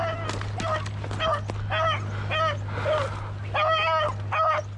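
Beagles baying as they run a rabbit: a quick string of short, rising-and-falling hound bays, about two a second, with a longer bay about four seconds in.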